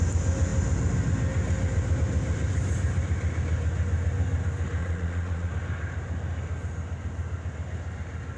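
Amtrak GE P42DC diesel locomotive passing slowly at close range, its engine giving a deep, rapidly pulsing rumble that fades steadily as it moves on and the baggage car and coaches roll by. A faint high whine dies away about three seconds in.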